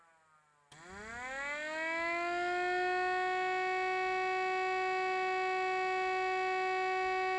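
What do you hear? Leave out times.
Miniature 3D-printed Federal Signal STL-10 siren, its rotor spun by a small 130 DC motor, sounding an attack signal.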